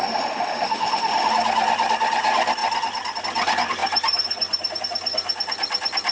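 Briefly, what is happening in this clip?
Warco WM180 mini lathe running while a 12 mm twist drill in the tailstock bores into a workpiece held off-centre in the four-jaw chuck.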